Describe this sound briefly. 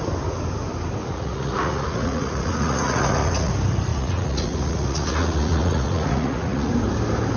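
Steady rumble of street traffic, passing vehicles.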